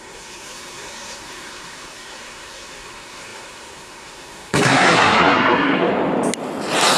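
Low outdoor background for about five seconds, then a handheld gas jet torch comes on with a sudden loud, steady hiss for nearly two seconds. It cuts off abruptly with a click and hisses again briefly near the end, as it is used to light a firecracker fuse.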